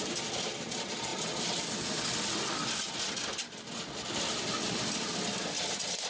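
Motorized McCormick corn sheller running, driven by an electric motor and V-belt, with a dense rattle as ears of corn are shelled. The noise dips briefly about halfway through.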